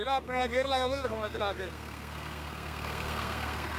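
Mahindra Arjun 555 DI tractor's diesel engine running as the tractor reverses, steadily getting louder through the second half. A man's voice is heard over it in the first two seconds.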